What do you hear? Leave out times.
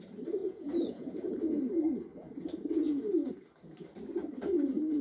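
Several domestic pigeons cooing in a loft, their low, rolling coos overlapping one after another. A rushing noise comes and goes underneath.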